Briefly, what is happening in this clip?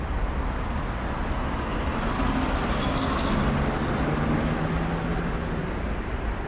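Road traffic passing on a bridge roadway.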